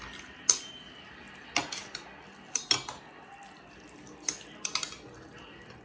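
Metal chopsticks and a metal spoon clinking against a bowl of pho noodle soup as the noodles are stirred and mixed in the broth: several sharp, irregular clinks.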